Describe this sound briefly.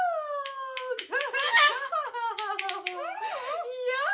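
A double yellow-headed amazon parrot and its owner vocalizing together.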